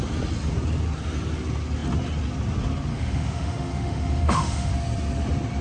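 Resort buggy riding along: a steady low rumble from the moving cart and air on the microphone, with a thin steady whine from about halfway and a single sharp click near the end.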